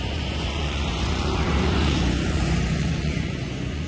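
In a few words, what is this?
engine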